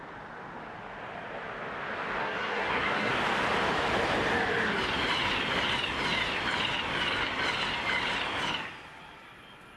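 Amtrak passenger train of Amfleet coaches passing close by at speed. The rumble builds, is loudest as the cars go by, with a rapid repeated high-pitched wheel noise, and cuts off suddenly as the last car passes.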